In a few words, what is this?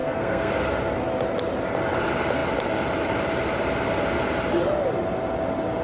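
stage light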